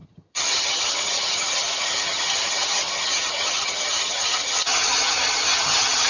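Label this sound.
angle grinder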